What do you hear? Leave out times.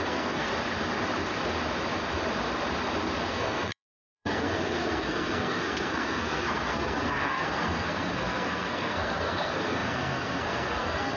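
Steady rush of a forest stream flowing over rocks.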